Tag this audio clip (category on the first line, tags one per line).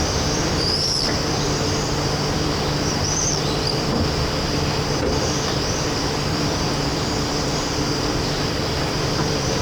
Soundscapes > Urban
Hypercardioid
FR-AV2
July
field-recording
Single-mic-mono
Tascam
bell
Aude
MKE600
ambience
11260
church
ringing
2025
Sennheiser
ding
Juillet
Shotgun-mic
Esperaza
outdoor
Shotgun-microphone
MKE-600
church-bell
dong